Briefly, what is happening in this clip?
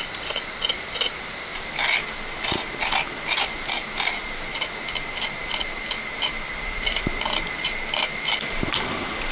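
Many irregular sharp clicks and taps, some in quick runs, over a steady high-pitched drone.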